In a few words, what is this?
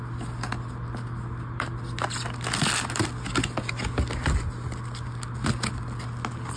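plastic wrap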